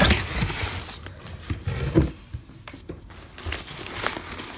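Nylon drawstring bag rustling as a batting helmet inside it is lifted out of its box and handled, in irregular bursts with a brief louder one about two seconds in, quieter in the second half.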